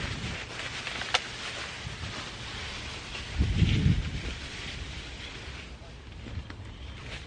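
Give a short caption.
A hand saw cutting dead oak wood.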